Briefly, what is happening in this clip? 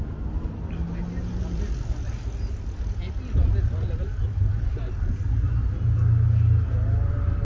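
Road traffic passing on a city street.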